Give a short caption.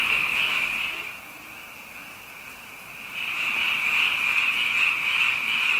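A dense, steady, high-pitched chorus of many small calling animals, as heard in woods at night.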